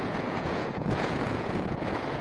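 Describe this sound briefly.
Strong mountain wind blasting across the microphone.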